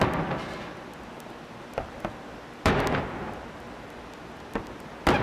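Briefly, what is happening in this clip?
Aerial fireworks shells bursting.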